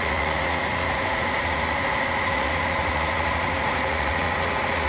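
Crawler crane's diesel engine running steadily: a low rumble with a steady high whine over it.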